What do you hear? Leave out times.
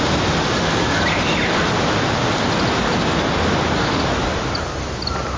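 Steady hiss of wind through a large tree's leaves.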